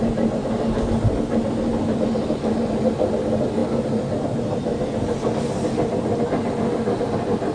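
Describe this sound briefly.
Steady engine-like hum over a low rumble, unchanging throughout.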